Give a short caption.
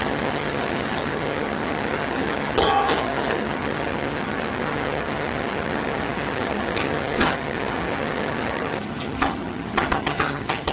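Wok cooking: a steady loud rush of noise.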